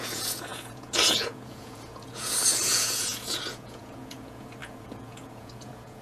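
Three short puffs of breath blown at a piece of ripe mango held in the hand, the longest about a second long near the middle. They are followed by faint wet clicks of chewing.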